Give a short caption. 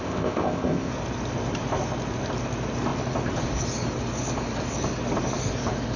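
Water running out of a newly filled electric water heater's open outlet fitting and splattering down the wall below: the tank is full and the trapped air has been bled out.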